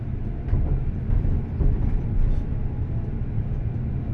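Otokar Vectio C bus driving, heard from inside the cabin: a steady low engine drone with occasional rattles and clicks from the body.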